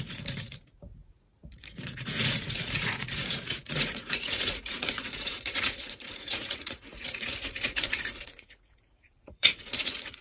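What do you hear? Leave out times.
Plastic LEGO bricks clattering and clicking as they are handled and rummaged through, in long runs of rapid clinks broken by a few short pauses.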